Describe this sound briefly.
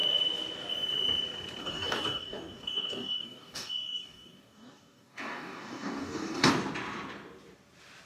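Voices on a metro platform with closed-off platform doors.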